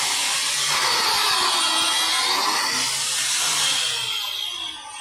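Makita PJ7000J biscuit joiner running at full speed, its blade plunging into a wood panel to cut a biscuit slot. Near the end the motor winds down with a falling whine.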